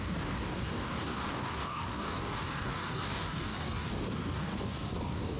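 Boeing 737-700's CFM56-7B turbofan engines running at taxi power as the jet taxis and turns onto the runway: a steady jet rush with a faint high whine, with wind rumbling on the microphone.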